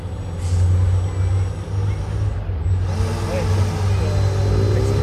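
Radio-controlled model boats running on a pond, their motors making a steady low hum.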